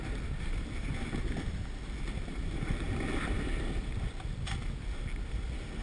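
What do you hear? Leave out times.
Snowboard sliding over packed snow.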